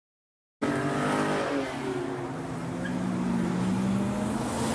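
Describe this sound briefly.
Car engines accelerating as they drive past one after another, each engine note climbing steadily in pitch.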